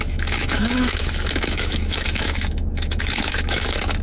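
Plastic ice cream bar wrapper being torn open and crinkled by hand: a dense run of irregular crackles.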